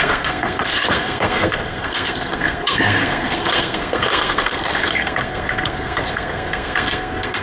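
Irregular light clicks and clatter of multimeter test leads and probes being picked up and handled, busiest in the first half and thinning out near the end.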